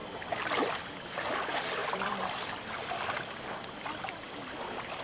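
Small lake waves lapping and splashing at a sandy shore, with uneven little splashes.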